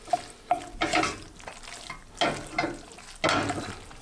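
Wooden spoon stirring and tossing spaghetti with raw egg and pecorino in an enamelled pan off the heat, mixing the carbonara sauce. Irregular knocks and scrapes of the spoon against the pan.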